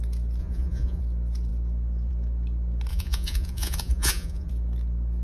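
Thin resealable plastic photocard sleeves rustling and crinkling as cards are handled and slid into them, with a cluster of sharper crinkles about two and a half to three and a half seconds in. A steady low hum sits underneath.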